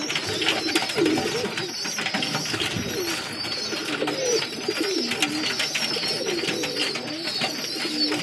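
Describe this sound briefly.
Domestic pigeons cooing over one another without a break, with wing flaps and scuffling in the nest boxes. A steady high chirring runs underneath.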